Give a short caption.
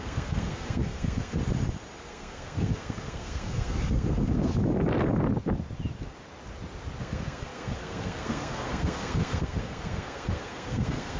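Gusts of wind buffeting the camera microphone with an uneven low rumble.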